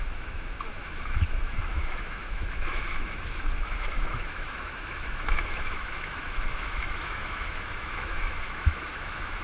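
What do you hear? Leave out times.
River water rushing and splashing around an inflatable raft running shallow riffles, with gusty low buffeting of wind on the microphone.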